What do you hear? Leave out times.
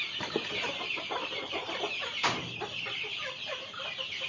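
Flock of young chickens clucking and peeping in a steady high-pitched chorus. A few louder calls stand out.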